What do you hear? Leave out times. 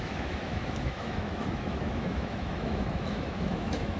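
Steady low rumble of wind and surf by the sea.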